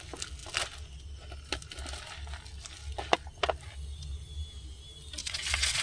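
Plastic wrapping of an instant-noodle cup crinkling and tearing as it is unwrapped and opened by hand. There are a few sharp clicks in the first half, then a longer spell of crinkling near the end.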